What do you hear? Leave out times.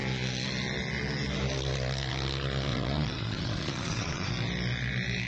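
Dirt bike engine running hard as the bike races past and away over sand.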